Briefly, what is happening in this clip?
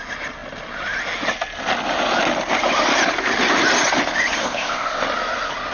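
ECX Torment RC short-course truck with a 4000kv brushless motor driving over loose sand.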